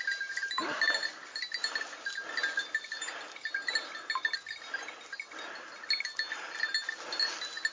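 Bells on a pack of Segugio hounds jingling irregularly as the dogs work through dry grass, with rustling of the grass and one louder rustle about half a second in.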